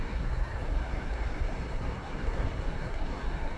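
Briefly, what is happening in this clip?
Motorcycle riding steadily on a dirt road: an even engine drone and tyre noise under a heavy low rumble of wind on the microphone.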